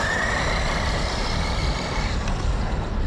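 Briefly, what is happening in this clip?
Wltoys 12429 RC buggy's 550-size electric motor whining as the buggy accelerates across asphalt.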